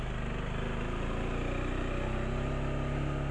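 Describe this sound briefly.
Motorcycle engine running while riding.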